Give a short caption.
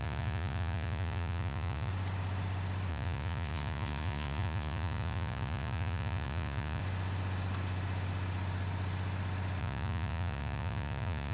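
Farm tractor engine running as a bogged tractor is worked out of the mud.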